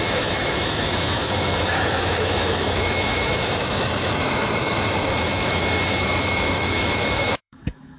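Steady rushing noise with a thin high whine, cutting off suddenly about seven and a half seconds in; then quiet with a few faint clicks.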